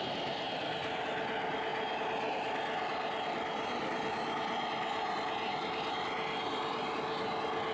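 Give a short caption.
O-gauge model train running on three-rail track: a steady rolling and motor hum with no break, over faint background chatter.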